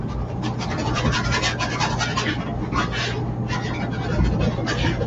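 Oil paintbrush bristles scraping across a stretched canvas in a run of short, uneven strokes, over a low steady hum.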